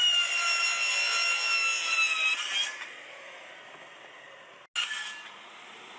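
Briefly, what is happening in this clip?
Handheld circular saw running and cutting through a stack of vinyl siding panels, its motor whine sagging in pitch under load and recovering.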